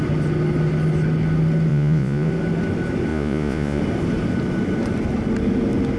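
Steady jet-engine rumble and air noise of a Boeing 737 airliner heard from inside the passenger cabin while it taxis, with a low hum that drops away about halfway through and a higher hum coming in near the end.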